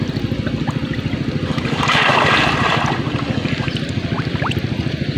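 Pond water sloshing and splashing, with a louder splash about two seconds in, over a steady low, rapid throbbing.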